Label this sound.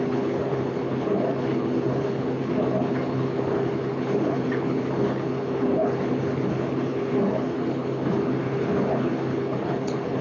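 room tone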